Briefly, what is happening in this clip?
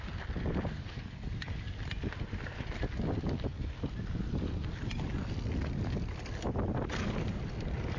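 Mountain bike being ridden over a rough dirt trail: heavy wind buffeting on the microphone, with frequent short knocks and rattles from the bike over bumps.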